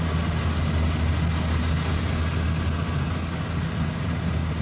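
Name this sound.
combine harvester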